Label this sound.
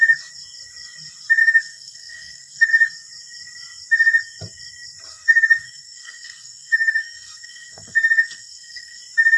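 knife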